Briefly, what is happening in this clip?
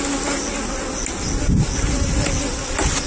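Honeybees humming steadily around an open nucleus hive, with several sharp clicks and taps from the metal hive tool, feed packet and wooden frames.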